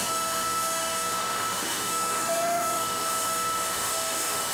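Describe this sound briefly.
CNC router spindle milling a carbon fibre sheet: a loud, steady high whine over a hiss of cutting, with a few brief blips in the pitch.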